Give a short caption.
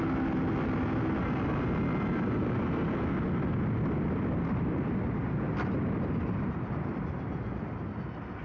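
Honda CBR125R single-cylinder engine running under way, with a steady rush of wind and road noise. The engine goes quieter while the bike slows for a turn.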